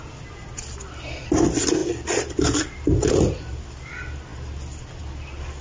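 Kitchen utensils knocking and tapping: a quick cluster of about five or six sharp taps between one and three seconds in, while spice is sprinkled over a bowl of dahi bhalle.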